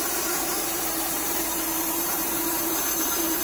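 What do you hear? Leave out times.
KP Forsttechnik PT-130 band sawmill running steadily, a constant machine hum over the hiss of the saw.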